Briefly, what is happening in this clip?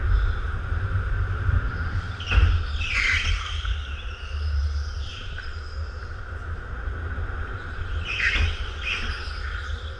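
A go-kart running steadily with a low rumble underneath, heard from on board. Short tyre squeals come several times as it takes the corners of a smooth indoor track.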